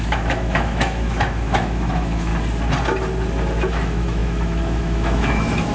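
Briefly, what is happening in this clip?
Heavy construction machinery running steadily, with a drone of diesel engines.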